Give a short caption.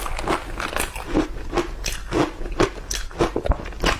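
Chunks of matcha-coated ice being bitten and chewed close to a clip-on microphone: dense, rapid crunching and crackling with a few brief pauses.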